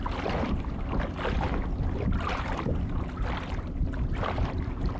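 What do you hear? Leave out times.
Wind on the microphone and water sloshing against a kayak's hull, with irregular knocks and clunks on the hull throughout. A faint steady hum sits underneath.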